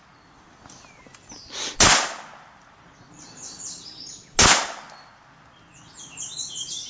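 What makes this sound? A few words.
pistol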